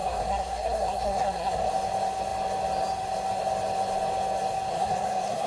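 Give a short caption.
Hair dryer blowing steadily, a constant rush of air with a steady whine, heating a phone's back glass to soften the double-sided tape adhesive that holds it on.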